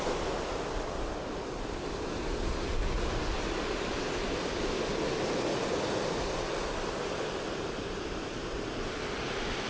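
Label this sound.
sea waves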